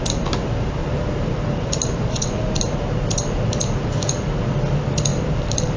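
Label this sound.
computer mouse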